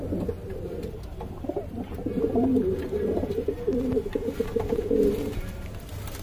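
Kashmiri pigeons cooing: low, wavering coos that run on with little break.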